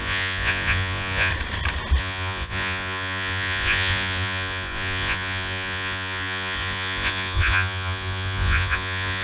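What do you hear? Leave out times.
Wind rumbling over a helmet-mounted camera's microphone while riding along a road, with scattered sharp clicks and rattles and a faint steady high whine underneath.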